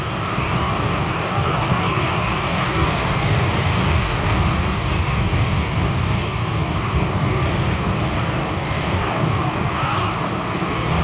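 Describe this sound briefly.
Surf breaking and washing up the shore, with wind buffeting the microphone: a loud, steady rush with no pauses.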